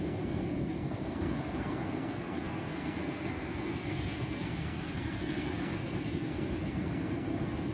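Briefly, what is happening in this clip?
Ocean surf breaking and washing over a rocky shore.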